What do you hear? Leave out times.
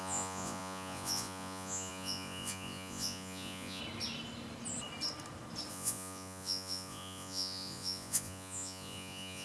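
Birds chirping in short repeated runs of quick notes over faint outdoor background noise, with a few light clicks of the carburetor being handled.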